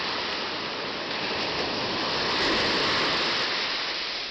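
Ocean surf breaking and washing through the shallows: a steady rush of white water that swells a little past the middle and eases near the end.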